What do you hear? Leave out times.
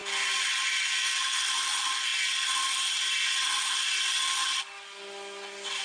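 Bench grinder running with a steady motor hum.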